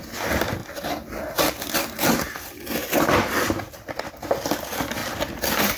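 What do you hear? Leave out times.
Cardboard toy box and its paper packaging being torn open by hand: irregular rustling, crinkling and ripping.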